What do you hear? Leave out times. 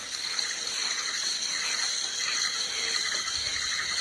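Woodland ambience of insects such as crickets chirping in a steady, high, unbroken drone, with a few scattered short chirps over it.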